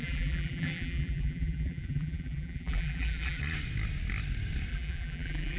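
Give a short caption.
Dirt bike engine running through mud, revving up and falling back off again and again. Knocks and rattles come from the bike as it goes over the ruts.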